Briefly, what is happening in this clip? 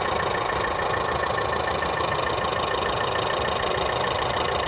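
Radio-controlled model lifeboat's motor running steadily at cruising speed, an even drone with a high whine. Wind rumble on the microphone sits underneath.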